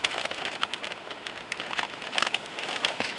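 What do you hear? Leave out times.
Plastic instant-ramen packet crinkling in quick, irregular bursts as it is shaken out over the pan, adding seasoning to the boiling noodles.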